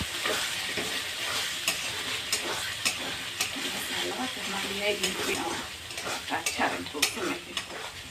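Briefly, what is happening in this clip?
Spice masala frying and sizzling in oil in a steel kadai while a spoon stirs and scrapes against the pan.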